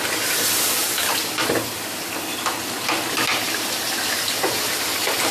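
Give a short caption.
A chicken karahi curry sizzles and bubbles in a wide metal pan on a gas burner as the yogurt's water cooks off. A spoon scrapes and knocks against the pan now and then.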